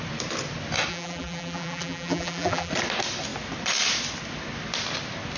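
Sharp plastic clicks and knocks as a rocker power switch is pried out of an Imarflex coffee maker's plastic base with a small metal tool, with a longer scrape about three and a half seconds in.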